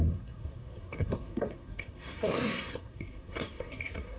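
Soft, close-up mouth sounds of a person biting into and chewing a slice of pizza, with small wet clicks and two louder moments, about half a second and two seconds in.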